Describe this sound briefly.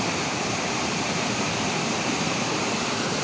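Small waterfall cascading over rocks into a stream pool: a steady, loud rush of falling and churning water.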